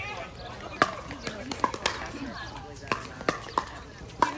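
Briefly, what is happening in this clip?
Pickleball paddles hitting the plastic ball: sharp pops at irregular intervals, often several in quick succession during rallies, some from neighbouring courts.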